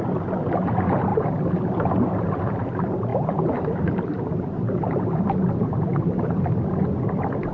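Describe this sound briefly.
Muffled underwater sound of the sea: a dense low churning rumble with scattered small crackles, as legs kick beneath the surface.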